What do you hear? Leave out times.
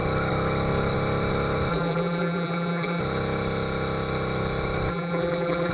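80cc two-stroke bicycle engine kit running while riding, a steady buzz at cruising revs.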